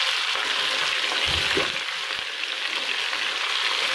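Sliced onions sizzling in hot oil in a karahi with fried bitter gourd, as a spatula stirs them, with a few light knocks of the spatula against the pan.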